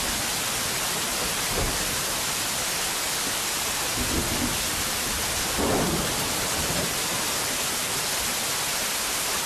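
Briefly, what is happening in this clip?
Rain falling with rolling thunder.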